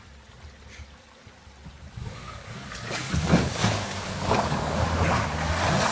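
Lada 21099's engine running under load as the car ploughs through a muddy puddle, water splashing against the front of the car. The engine and the splashing grow louder from about three seconds in.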